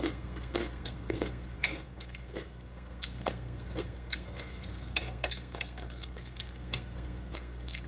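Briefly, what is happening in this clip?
Close-miked eating sounds: wet chewing and crisp crunches of fried rice, fried chicken and raw green bird's eye chilli, with spoon and fork now and then clinking and scraping on a ceramic plate.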